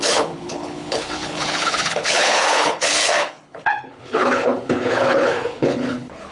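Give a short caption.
Cordless drill and cordless impact driver running in repeated short bursts, drilling countersunk pilot holes and driving long wood screws into a wooden frame. The first bursts carry a steady motor whine.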